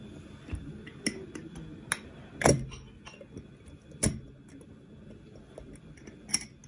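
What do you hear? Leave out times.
Glass and metal clinks and clicks: a clip-top glass jar and its wire clasp being handled, and a metal spoon knocking against glass as candied kumquats in syrup are spooned out.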